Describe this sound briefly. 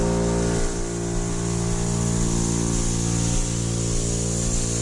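Makita MAC5200 electric air compressor running steadily, its motor and pump humming, while compressed air blows through the sprinkler zone and hisses out of the heads as a fine mist.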